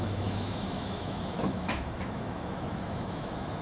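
Steady low hum and hiss inside a Comeng suburban train carriage, with a single sharp clunk about two seconds in.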